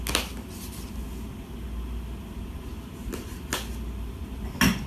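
Seals on the sides of a cardboard phone box being cut and the box handled: about five short scratchy clicks and rustles over a low steady hum.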